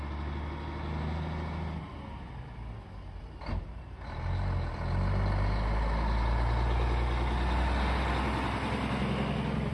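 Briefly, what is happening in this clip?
Diesel semi-trucks, a Mack among them, driving slowly past one after another.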